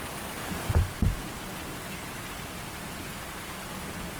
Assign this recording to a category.
Soundscapes > Nature